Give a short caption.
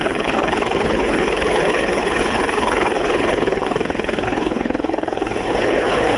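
Bell 412 helicopter hovering low and settling onto a helipad, its rotor and turbines running steadily.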